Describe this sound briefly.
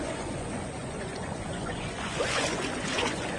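Floodwater flowing and trickling steadily around posts and walls.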